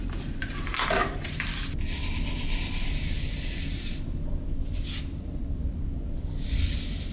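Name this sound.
rustling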